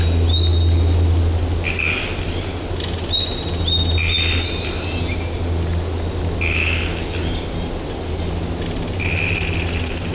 Soundscapes > Nature
Pender island birds in a forest near a dam and lake
Birds recorded in Pender island next to a lake